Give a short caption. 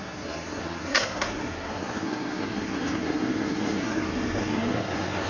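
A motor vehicle's engine running: a steady low hum that slowly grows louder.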